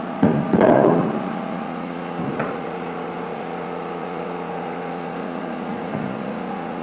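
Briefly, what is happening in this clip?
Charred wooden stair treads being handled and set into a wooden stair frame, giving scattered knocks of wood on wood.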